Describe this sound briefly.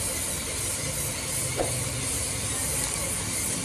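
Compressed-air spray gun hissing steadily as it sprays paint onto an alloy wheel rim.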